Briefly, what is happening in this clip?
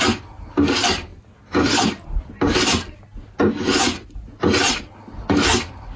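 Metal hand plane taking shavings off a wooden banjo neck blank.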